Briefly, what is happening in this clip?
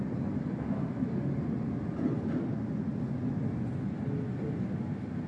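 Steady low rumble of background noise in a large buffet hall.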